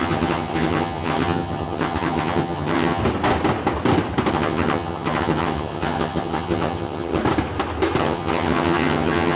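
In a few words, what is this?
firecrackers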